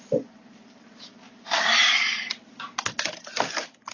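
Laptop keyboard keys clicking in a quick run near the end, after a single thump just after the start and a loud rustle about two seconds in, over a low steady hum.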